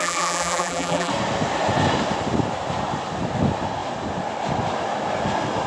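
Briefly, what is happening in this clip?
Class 88 locomotive arriving with a long container freight train.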